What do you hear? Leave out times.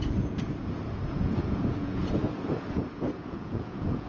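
Bombardier Flexity 2 tram running past close by on its rails, with wheels clicking over the track and a faint steady whine.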